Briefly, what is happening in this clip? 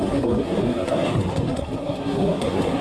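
KTM 150 SX's single-cylinder two-stroke engine being ridden hard on a dirt trail, revving up and dropping back again and again.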